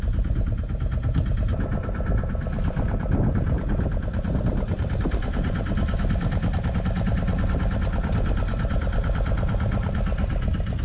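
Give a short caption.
Fishing boat's engine running steadily with an even, fast pulse.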